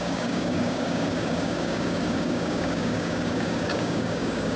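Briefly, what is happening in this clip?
JCB backhoe loader's diesel engine running steadily under load as the backhoe digs, with a handful of sharp knocks as the bucket and arm work.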